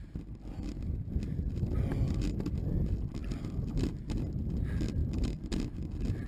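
Mountain bike with knobby tyres rolling fast down a dirt singletrack: a steady rumble of tyres on dirt, broken by irregular knocks and rattles as the bike jolts over bumps and roots, with wind buffeting the microphone.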